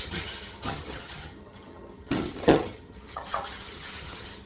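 Cardboard box and plastic-wrapped parts being handled, with rustling and scraping and one sharp knock a little past the middle.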